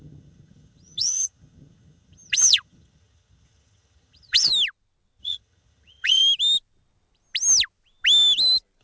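Sheepdog handler's whistle giving a border collie its commands on the drive: about eight short, sharp whistled notes that sweep up and down in pitch, some joined in two-part phrases.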